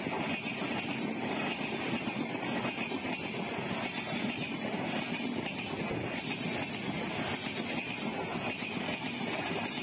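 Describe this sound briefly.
Indian Railways electric locomotive and a rake of LHB passenger coaches passing close by at high speed: a loud, steady rush and rattle of steel wheels on the rails that carries on without a break.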